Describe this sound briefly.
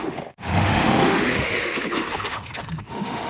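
Diesel machinery running.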